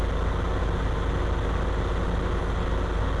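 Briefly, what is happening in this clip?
Steady low rumble of a city bus's engine and road noise heard from inside the cabin while the bus moves.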